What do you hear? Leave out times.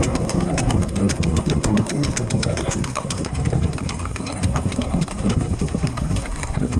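Hooves of gaited horses clip-clopping on an asphalt road in a fast, even singlefoot rack, several horses passing in turn, louder as each comes close.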